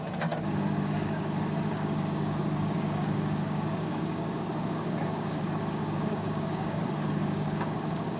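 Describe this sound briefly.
Diesel engines of a JCB 3DX backhoe loader and a three-cylinder John Deere 5045D tractor running steadily, with a few sharp knocks as the backhoe bucket works.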